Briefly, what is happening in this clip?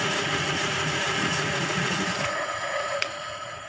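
Electric drain-cleaning machine running, its motor turning a coiled steel spring cable down a clogged drain.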